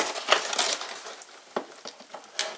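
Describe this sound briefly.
Cardboard box being opened and crumpled brown kraft packing paper crinkling and rustling as it is handled and lifted out.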